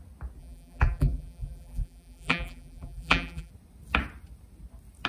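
Kitchen knife dicing a block of Spam, each cut ending in a sharp knock of the blade on a wooden cutting board: a series of separate chops about a second apart.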